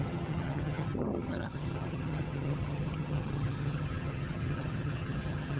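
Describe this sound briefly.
A vehicle engine idling, a steady low drone heard from inside the cabin during refuelling.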